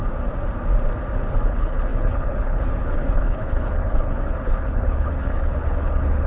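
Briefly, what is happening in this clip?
Steady road and engine noise of a car driving at speed, a low rumble heard from inside the cabin.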